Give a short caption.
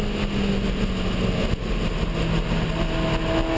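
Ford Focus race car's four-cylinder engine heard from inside its cabin under hard acceleration.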